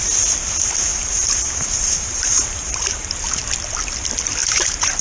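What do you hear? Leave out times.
Steady high-pitched chirring, the sound of night insects, over a low rumble.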